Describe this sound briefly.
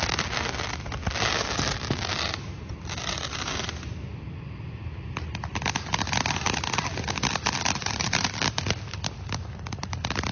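Backyard consumer fireworks spraying sparks.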